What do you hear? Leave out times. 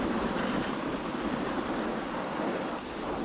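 Snowboard sliding and scraping over snow, with wind rushing over the microphone in a loud, uneven rush.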